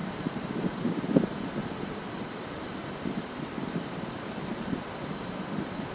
Sankey Valley Park, Old Hall. - Wind Underneath A Viaduct At 5am
The Wind underneath the Liverpool - Manchester train line viaduct in Sankey Valley Park, Old Hall, Warrington.
Great Sankey, Warrington, UK, October 2009